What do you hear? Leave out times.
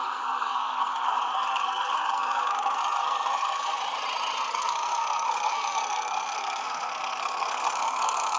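Diesel engine sound of a Bachmann Class 31 model locomotive, played by its DCC sound decoder through upgraded speakers.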